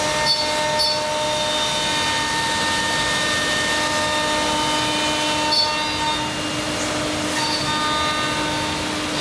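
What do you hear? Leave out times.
Omnitech Selexx PAL CNC router machining a panel: its spindle gives a steady whine in several tones over a constant rushing of cutting and dust extraction.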